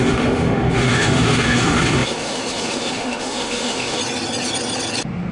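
Metal wire whisk scraping and swishing around a stainless steel saucepan, stirring sugar into orange juice and water for cranberry sauce. It goes on for about five seconds, then stops.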